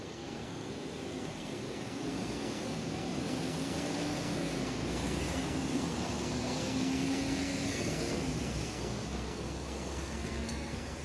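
Heavy road traffic driving past close by: an Isuzu flatbed truck and a box van, their engine and tyre noise building to a peak midway and easing off near the end.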